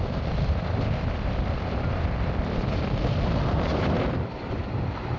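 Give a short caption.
Wind buffeting the microphone over a constant rushing noise.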